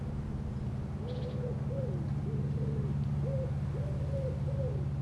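A bird giving a quick series of short hooting notes, about two a second, starting a second in, over a steady low hum.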